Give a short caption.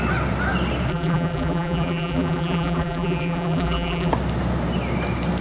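Wild turkeys calling faintly.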